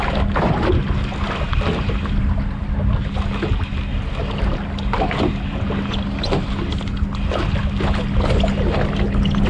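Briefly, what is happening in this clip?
Water slapping and knocking against a small boat's hull at irregular moments, over a steady motor hum.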